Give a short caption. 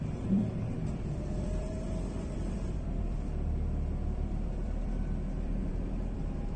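Cabin noise of a Scania CityWide 12LF CNG city bus under way: a steady low rumble of the gas engine and road.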